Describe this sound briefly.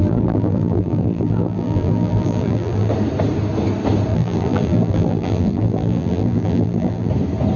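Broad-gauge suburban electric local train running at speed, heard from inside the coach: a steady rumble with the wheels clattering over the rail joints.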